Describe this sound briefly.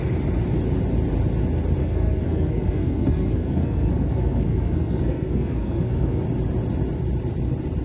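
Heavy lorry driving on a snow- and ice-covered road, heard from inside the cab: a steady low rumble of diesel engine and tyre noise.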